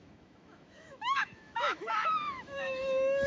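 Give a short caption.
A young woman's voice making wordless sounds.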